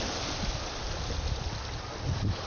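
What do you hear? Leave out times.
Shallow surf washing and hissing over a flat sandy beach.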